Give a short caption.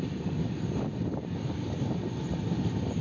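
A moving passenger train with a steady rumble of wheels on the track.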